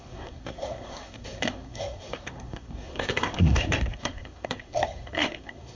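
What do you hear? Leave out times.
Scattered small clicks and knocks of plastic LEGO pieces being handled and moved over a LEGO baseplate.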